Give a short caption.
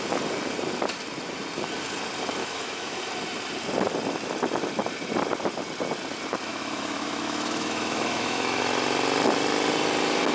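Motorcycle engine and wind noise heard from a bike-mounted camera while riding in traffic.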